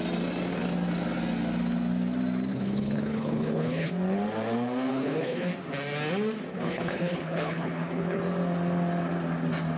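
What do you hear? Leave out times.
Ferrari F430's 4.3-litre V8 and several dirt-bike engines running and accelerating away together, revs rising and falling through gear changes.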